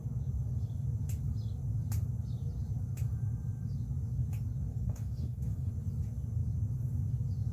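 Steady low outdoor rumble, with a few sharp clicks about a second apart in the first half and faint high chirps.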